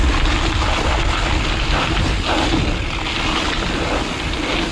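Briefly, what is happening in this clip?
Wind rushing over the microphone and tyres rumbling on a bumpy, loose dirt trail as a rigid mountain bike runs downhill, with scattered knocks and rattles from the bumps.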